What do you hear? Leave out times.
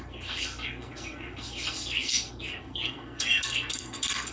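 Goffin's cockatoo pecking and prying at aluminium soda cans: irregular clicks, taps and clinks of beak on metal, with the cans knocking together, and a few short chirps in between.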